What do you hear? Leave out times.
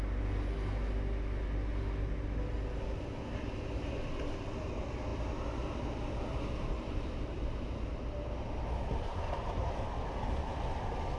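DAF XF95 lorry's six-cylinder diesel running steadily under way, with road noise, heard from inside the cab.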